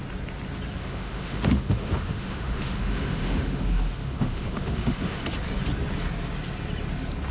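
Ford Ranger pickup driving slowly on an unpaved laterite road, heard from inside the cab: a steady low rumble of engine and tyres, with a short cluster of knocks and rattles about one and a half seconds in and a few fainter ones later.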